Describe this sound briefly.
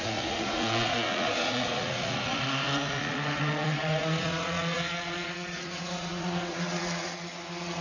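A field of four-cylinder stock cars running together at an even, moderate pace, their engines making one blended steady drone that drifts slowly up and down in pitch.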